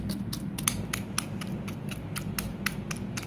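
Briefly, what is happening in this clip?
Plastic spoon stirring and scraping wet crushed slate pencil in a stone mortar.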